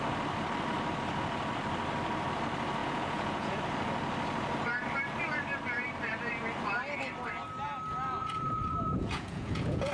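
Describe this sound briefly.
Fire truck diesel engines running steadily, with a steady high whine over the engine drone.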